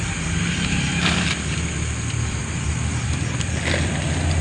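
A steady low hum, with a few faint scrapes of bare hands smoothing and patting loose soil.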